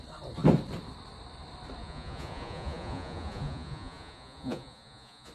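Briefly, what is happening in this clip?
Steady high-pitched chirring of crickets runs throughout.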